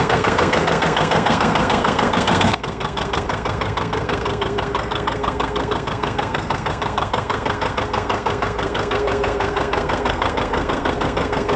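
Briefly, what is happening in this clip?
John Deere 720 Diesel tractor being started: its four-cylinder gasoline pony motor screams at high speed.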